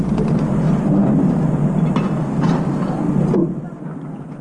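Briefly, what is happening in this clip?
Brown-eared bulbul bathing in a water container, splashing in several short bouts over a steady low rumble.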